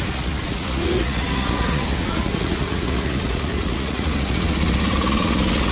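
Street traffic: vehicle engines running and idling close by, a steady low rumble.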